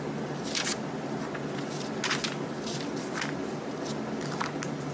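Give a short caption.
Paper sheets and booklets being handled and slid across each other, with brief rustles and light taps scattered through, over a steady low room hum.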